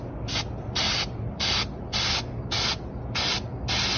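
Aerosol spray-paint can hissing in a series of short bursts, then one longer continuous spray from about three and a half seconds in, laying black paint onto a metal skid plate.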